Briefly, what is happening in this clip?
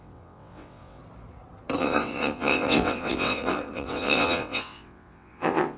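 Glassware knocking and clinking on a glass tabletop.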